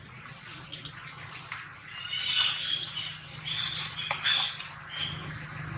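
Baby macaque giving two high-pitched cries, each just under a second long, about two seconds and four seconds in, over light rustling of dry leaves.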